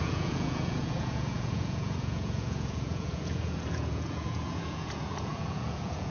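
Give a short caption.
Steady low rumble with an even hiss over it.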